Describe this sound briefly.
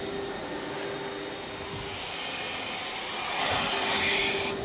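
Water pump on a valve test rig starting up.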